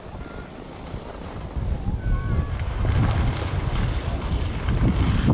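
Wind rushing over the microphone, a rough low rumble that grows louder about two seconds in.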